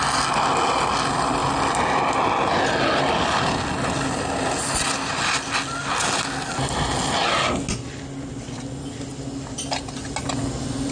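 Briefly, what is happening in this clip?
Gas cutting torch hissing as its jet cuts through the steel hub of a wheelbarrow wheel, with crackling and popping of burning metal.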